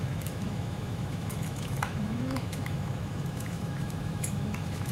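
Two cats chewing and smacking wet canned cat food from a stainless-steel bowl, with many small scattered clicks, over a steady low hum.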